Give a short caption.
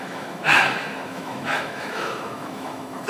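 A man breathing hard, winded from exertion.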